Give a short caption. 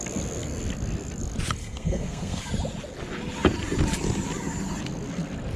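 Clothing rubbing and rustling against a body-worn camera as the wearer shifts about on a boat deck.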